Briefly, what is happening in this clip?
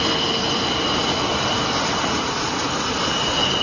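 JF-17 Thunder fighter's RD-93 turbofan engine running at power as the jet rolls along the runway: a loud, steady rush of noise with a steady high whine.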